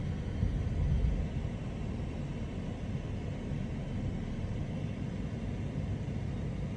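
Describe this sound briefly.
Steady low rumble of a car's engine and tyres heard from inside the moving car's cabin.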